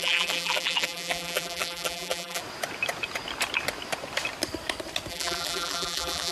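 Irregular small sharp clicks and smacks from eating cooked snails, from the mouth and the shells being handled. They come sparsely at first, then faster and louder in the last third.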